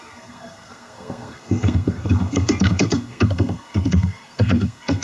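Typing on a computer keyboard: quick runs of keystrokes broken by short pauses, starting a little under two seconds in.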